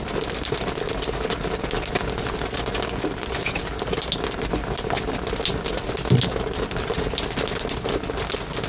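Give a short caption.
A spoon and spatula stirring thick cake batter, with faint, irregular clicks and scrapes against the sides of the bowl and cup.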